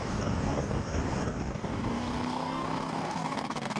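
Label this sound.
car engine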